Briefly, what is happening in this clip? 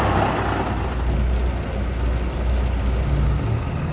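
Loaded log trucks driving past, their diesel engines running with tyre noise.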